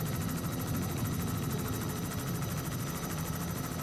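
Helicopter engine and rotor noise heard from on board: a steady drone with a fast, even pulsing and a couple of steady high whines.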